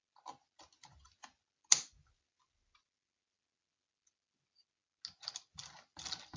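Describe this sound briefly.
Light plastic clicks and clatter as small 3D-printed plastic parts are handled and fitted onto the model engine's flywheel shaft.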